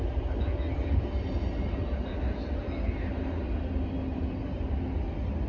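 Train running on rails: a steady, even rumble of wheels and running gear, with faint high whining tones over it.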